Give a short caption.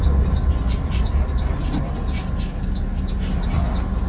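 Interior noise of a moving intercity bus.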